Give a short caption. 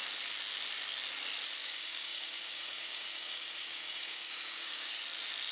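Angle grinder with a 200-grit diamond polishing pad, grinding a petrified wood bar.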